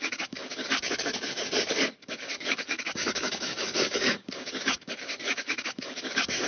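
Pen scratching across paper in long strokes, broken by several brief pauses between strokes.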